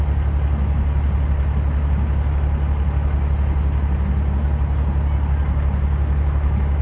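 Large engine idling with a steady low rumble.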